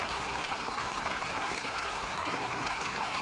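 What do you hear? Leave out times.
Small stream spilling over a fallen log into a frothy pool below: a steady, even rush and splash of running water.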